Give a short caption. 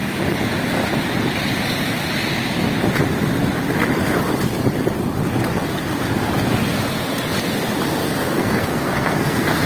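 Waves breaking and washing over a sandy shore, with wind buffeting the microphone and water splashing as a dog wades through the shallows.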